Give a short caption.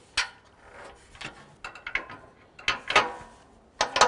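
Aluminium pergola louvres being slotted onto their roller brackets one after another.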